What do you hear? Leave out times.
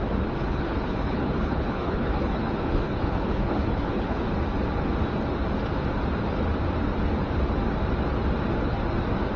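City transit bus running, heard from inside the passenger cabin as a steady low rumble.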